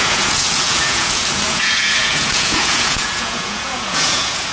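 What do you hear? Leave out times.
Factory-floor noise in a metalworking shop.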